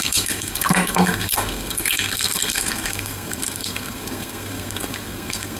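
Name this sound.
tap water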